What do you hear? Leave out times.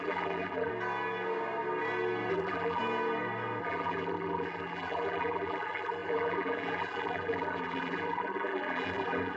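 Full peal of four Grassmayr church bells tuned B♭, E♭, G♭ and A♭, all swinging together in a continuous overlapping ringing: the call to mass.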